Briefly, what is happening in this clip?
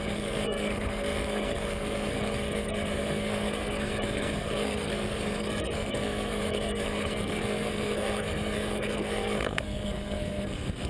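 2014 BMW M5 F10's twin-turbo V8 pulling hard at full throttle near 300 km/h, heard from inside the cabin.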